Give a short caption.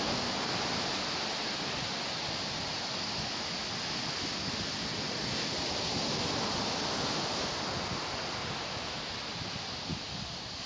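Steady wind rushing over the microphone.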